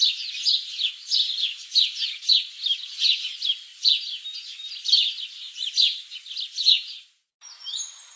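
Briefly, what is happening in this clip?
Songbirds singing.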